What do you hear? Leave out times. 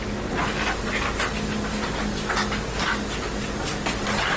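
Gel pen writing on a book page: short, irregular scratches and ticks of the nib on paper.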